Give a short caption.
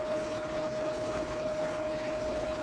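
Steady whirring of a cooling fan with a constant whine on one pitch, unchanging throughout.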